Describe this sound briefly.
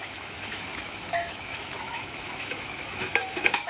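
Metal chimes on a water-play installation ringing in short, irregular notes of several different pitches as water jets strike them. Spraying and splashing water runs underneath.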